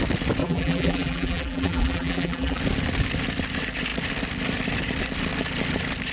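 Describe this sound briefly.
Ultralight's 16 hp paramotor engine running with heavy wind rush on the microphone as the plane comes in low to land.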